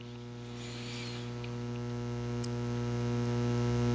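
Electrical mains hum: a steady low buzz that grows steadily louder across the pause.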